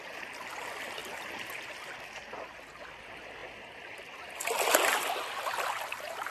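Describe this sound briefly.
Sea waves breaking and washing over a rocky shore, swelling and falling in repeated surges.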